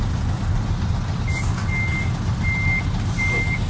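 Cargo truck's reversing alarm beeping as it backs up: one steady tone, about once every 0.7 seconds, starting about one and a half seconds in, over a low rumble.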